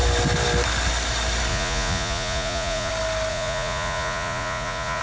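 Bench grinder motor spinning the Drake honing wheels. A click comes just under a second in, after which the steady hum drops and a faint whine slowly falls in pitch.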